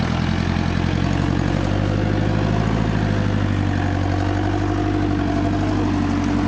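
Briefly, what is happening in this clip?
Military Land Rover Series engine running at low revs as the vehicle crawls over a rutted off-road track, the engine note rising and falling a little with the throttle.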